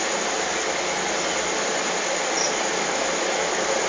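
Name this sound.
hiss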